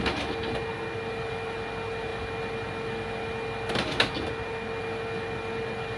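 Steady machine hum with a held whine, broken by short bursts of clicking near the start and again a little past halfway.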